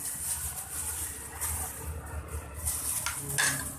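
Clear plastic bag rustling and crinkling in patches as it is handled, with a few sharp clicks; the loudest is a single snap about three and a half seconds in.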